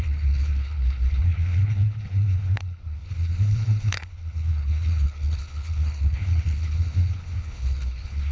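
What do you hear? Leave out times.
Strong wind buffeting the microphone in a gusty low rumble, over the rush and splash of water along the hulls of a Nacra 14 Square catamaran sailing fast. Scattered sharp ticks and knocks come through now and then.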